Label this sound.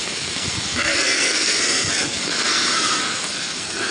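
breathing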